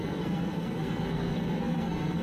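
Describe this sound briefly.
Diesel engine of a JCB 3DX backhoe loader running steadily while it loads soil into a tractor trolley, with a few short knocks.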